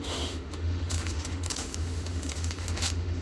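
Foil wrappers of Topps 2024 Series 1 jumbo trading card packs crinkling as the packs are handled and stacked, in several short sharp crackles over a steady low hum.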